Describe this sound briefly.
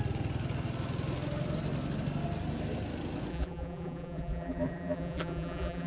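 Go-kart engines running as karts drive along the track.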